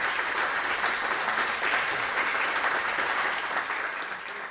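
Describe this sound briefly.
Audience applauding.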